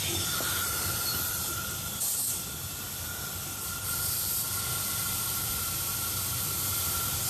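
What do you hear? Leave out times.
Compressed air hissing through an inflator chuck into a truck tyre's inner tube, in several spells that rise and fall.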